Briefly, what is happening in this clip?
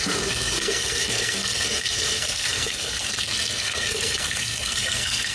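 Coolant draining from the Jeep Grand Wagoneer's radiator in a stream into a plastic bucket, a steady splashing pour of liquid that thins to a trickle.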